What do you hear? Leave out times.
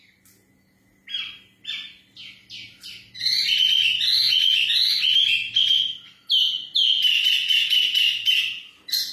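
A pair of caged wambi mini songbirds singing persistently.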